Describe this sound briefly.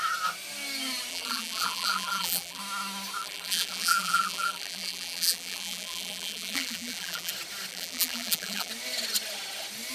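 Handheld rotary tool spinning a small green abrasive wheel against the steel parts of a pocket knife, polishing off rust.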